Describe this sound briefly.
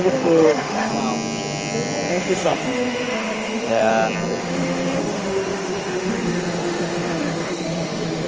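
Handheld electric engraving pen buzzing steadily as its tip cuts into an acrylic plate; the engraver runs straight off the mains at 50 hertz, so moving it too fast makes it skip.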